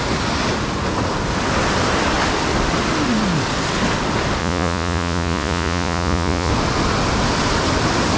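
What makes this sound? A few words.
ocean waves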